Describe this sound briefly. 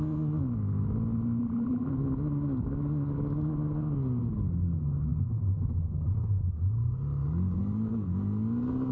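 Hero Xpulse 200's single-cylinder four-stroke engine ridden hard off-road, revving up and dropping back again and again as the rider opens and shuts the throttle and shifts.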